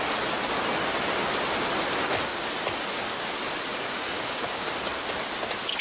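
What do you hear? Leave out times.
Outdoor nature ambience.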